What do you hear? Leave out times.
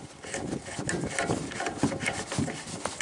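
Brass garden-hose connector being screwed by hand onto a threaded fitting: small scraping and clicking of metal threads and fingers against the fitting, repeated throughout.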